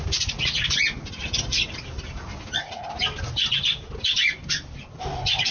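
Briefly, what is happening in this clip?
Birds chirping in many short, high calls throughout, with a few lower cooing notes mixed in, over a low background rumble.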